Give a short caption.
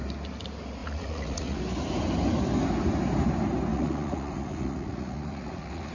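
Big Lake Superior waves breaking on a cobble beach, with wind buffeting the microphone.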